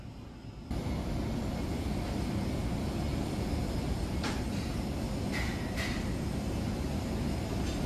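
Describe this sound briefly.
Steady loud mechanical rumble of running machinery, with a few faint clicks.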